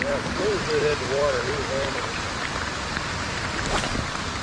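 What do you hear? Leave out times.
Heavy rain falling on a river's surface, a steady hiss.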